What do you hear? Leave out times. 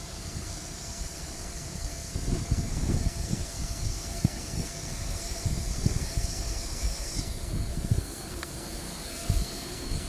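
Steady machinery hum with a faint constant whine, under an uneven low rumble that swells several times.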